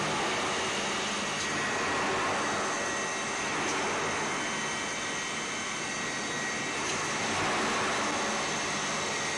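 Loud, steady industrial machinery noise of a steel pipe mill: a dense, even hiss with a few thin steady whining tones above it.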